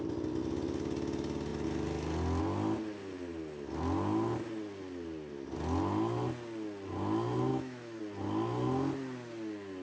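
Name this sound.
brush cutter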